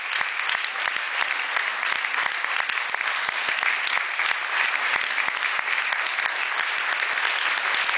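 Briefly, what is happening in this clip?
Audience applauding steadily: a dense, even patter of many handclaps that keeps up without letting up.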